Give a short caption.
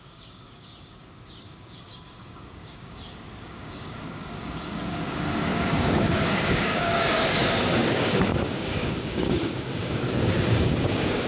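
Freight train of bogie hopper wagons approaching and running through the station.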